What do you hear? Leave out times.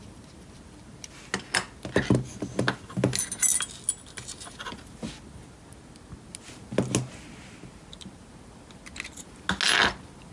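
Metallic clicks and clatters from a Shimano Calcutta Conquest 400 baitcasting reel and a small screwdriver being handled and set down on a wooden workbench.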